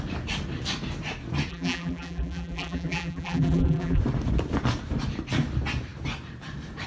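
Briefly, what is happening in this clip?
A dog panting hard and fast while thrashing about on a quilted bed in a hyper fit.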